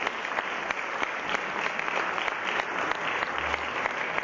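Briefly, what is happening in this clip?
Concert audience applauding steadily: dense, even clapping from many hands.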